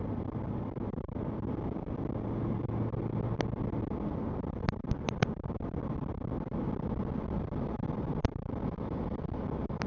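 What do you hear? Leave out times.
A car driving along a paved road, heard from inside the cabin: a steady low rumble of engine and tyre noise. Scattered sharp clicks occur at irregular moments.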